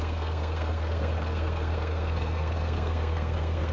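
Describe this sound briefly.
Scania R144G truck's 14-litre V8 diesel idling steadily, heard from inside the cab.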